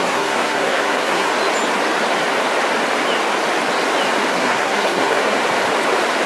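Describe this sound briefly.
A shallow river flowing steadily past stepping stones, an even rushing of water that does not change.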